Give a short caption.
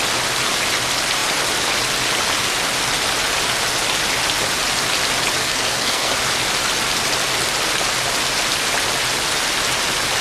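Heavy rain falling steadily, an even hiss of many drops with no breaks or claps of thunder.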